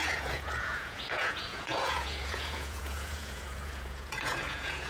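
A flat spatula stirring and scraping thick crab masala in a metal uruli on a gas stove: a few scraping strokes and one sharp clink against the pan about two seconds in. Crows caw in the background.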